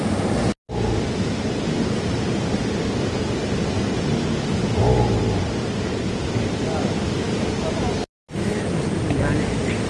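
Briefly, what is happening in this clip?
Steady rushing noise of water, full and low.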